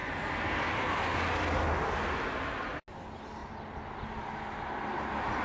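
Road traffic noise from cars passing: a rushing tyre-and-engine sound swells up and holds, cuts off abruptly about halfway, then swells again.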